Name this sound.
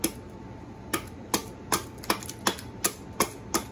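axe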